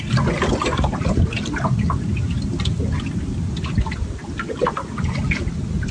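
Water lapping and trickling against the hull of a small boat, with scattered light clicks and knocks.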